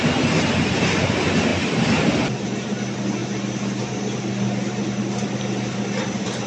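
Snack production line machinery running: a dense, noisy rush from the rotating octagonal seasoning drums, which cuts off about two and a half seconds in to a quieter, steady motor hum with a low drone from the chip conveyor.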